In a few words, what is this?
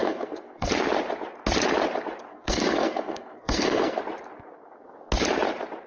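shotgun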